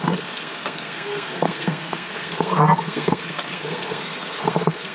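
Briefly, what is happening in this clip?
Raw rice grains rustling in a steady hiss with fine ticks as hands stir and spread them across a woven bamboo tray.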